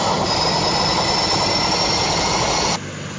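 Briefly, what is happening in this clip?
Turboprop military aircraft engines and propellers running: a loud, steady engine noise with a faint high whine.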